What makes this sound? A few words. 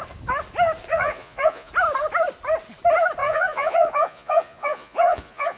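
dog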